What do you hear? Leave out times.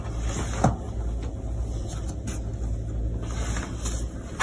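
Cats shifting on and around a cardboard cat box: scattered small clicks and scratchy rustles over a steady low hum.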